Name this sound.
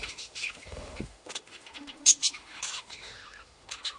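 budgerigar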